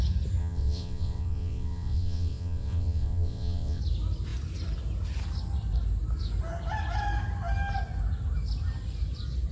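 A rooster crowing, a fainter wavering call about six seconds in, after a short loud pitched cry right at the start, over a steady low rumble.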